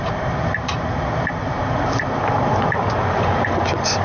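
Cabin noise in a Tesla Cybertruck driving in traffic: a steady low road rumble. A short, high tick repeats evenly about every three-quarters of a second.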